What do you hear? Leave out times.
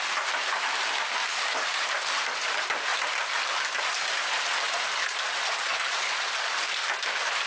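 Hailstorm: hailstones pelting down with rain, a steady dense clatter of countless small impacts over a rain-like hiss.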